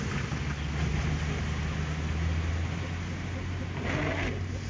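Vehicle engine running at a steady low drone, heard from inside the cabin while driving, with tyre and rain noise from the wet road.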